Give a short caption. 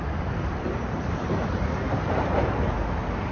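City street traffic.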